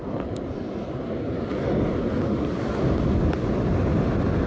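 Wind buffeting the microphone over surf breaking on the shore: a heavy, gusting rumble that swells about halfway through, with a few faint clicks.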